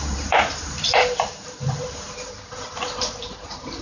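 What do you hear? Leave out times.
Kitchen knife chopping boiled eggs on a wooden cutting board.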